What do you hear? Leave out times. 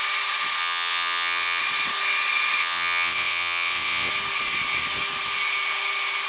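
Belt grinder running with a steady whine while a forged steel knife blade is ground on the belt, giving a continuous grinding hiss.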